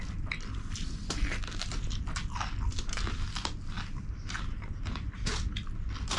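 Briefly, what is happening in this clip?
Close-miked eating of rice and fish curry: chewing with many irregular short mouth clicks and crunches.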